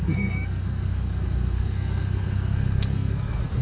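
A 4x4's engine running steadily while driving off at low speed, heard from inside the cab as a low rumble.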